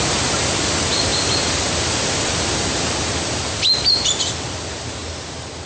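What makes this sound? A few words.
bird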